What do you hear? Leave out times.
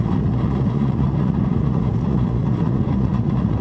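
Steady low cabin noise of a Boeing 777-300ER in level cruise at about 29,000 feet: the rush of air along the fuselage blended with the drone of its GE90-115B engines, with a faint steady tone above it.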